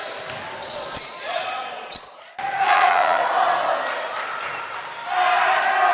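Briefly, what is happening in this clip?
Basketball game in a large gym: a ball bouncing on the court amid players' and spectators' voices echoing in the hall.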